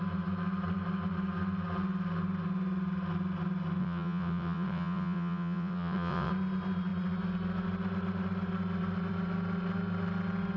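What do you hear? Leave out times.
DJI Phantom quadcopter's motors and propellers running steadily in flight, heard close up from the GoPro mounted on the drone.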